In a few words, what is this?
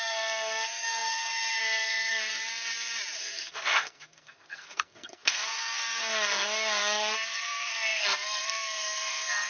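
jigsaw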